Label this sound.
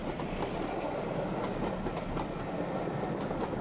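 steam locomotive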